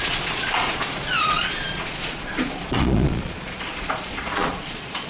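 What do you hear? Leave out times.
Steady rain-like hiss broken by a few knocks.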